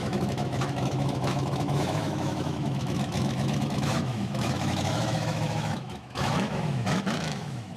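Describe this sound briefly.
Rock buggy's engine running under load as it climbs a steep dirt hill.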